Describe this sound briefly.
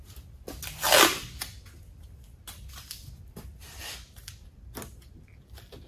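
Painter's tape pulled off the roll and torn.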